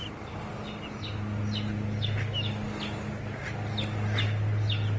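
Chicks peeping: a run of short, high peeps, each sliding down in pitch, repeated every half second or so over a steady low hum.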